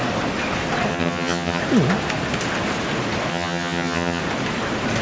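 Steady hissing background noise with faint voices around it, and one short dipping, voice-like sound about two seconds in.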